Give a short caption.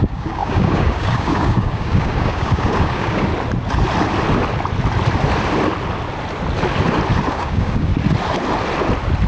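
Wind buffeting the microphone, with small wind-driven waves lapping on the shore.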